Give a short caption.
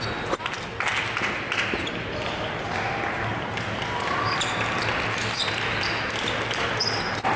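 Table tennis balls clicking off tables and paddles in rallies at many tables at once, as many short sharp ticks over steady crowd chatter and a low hum in a large hall.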